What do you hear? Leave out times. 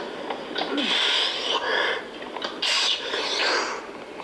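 A man's heavy breathing and sniffing.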